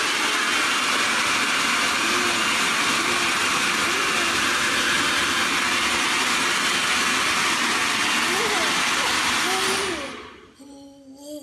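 Handheld hairdryer blowing steadily, switched on at the start and winding down about nine and a half seconds in. A baby's squeals and coos come through faintly over it, and the baby babbles briefly once it stops.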